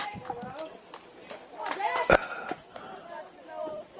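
Distant voices of youth ballplayers and spectators calling out, with one sharp knock a little past two seconds in.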